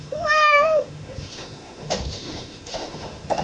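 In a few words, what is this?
animal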